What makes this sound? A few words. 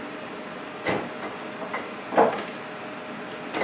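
knocks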